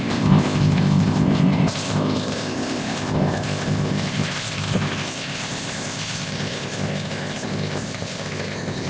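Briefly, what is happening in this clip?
Engines of several full-size demolition derby cars revving hard at once, their pitches rising and falling over each other.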